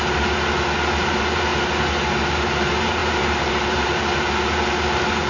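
CNC mill spindle running steadily while a 1/16-inch solid carbide tapered ball-nose end mill cuts a brass medallion: an even mechanical hum with a constant tone.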